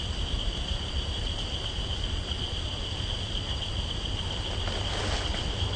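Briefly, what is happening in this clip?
Steady, high-pitched chorus of insects in the forest, holding one unbroken pitch with a fainter higher tone above it, with a few faint clicks scattered through.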